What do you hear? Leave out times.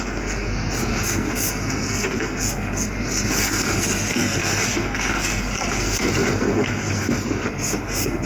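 Stiff printed cardstock being folded and handled to assemble a bag-shaped box: irregular crackles, rustles and sharp taps of the card, over a low steady hum.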